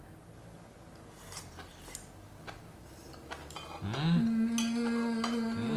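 A few light clicks of chopsticks and dishes on the table. Then, about four seconds in, a woman's voice slides up into a long held 'ooo' note that lasts nearly three seconds, with a second voice briefly sliding up under it near the end.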